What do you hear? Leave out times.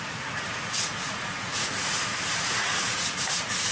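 A firefighter's hose nozzle spraying water onto a charred ceiling: a loud hiss that surges and eases in short bursts as the stream is worked, over a steady low hum.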